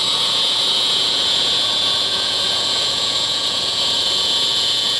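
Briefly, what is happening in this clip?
CNC multi-axis lathe turning brass bar stock with three tools in the cut at once: a steady hiss with high whining tones from cutting, spindle and coolant.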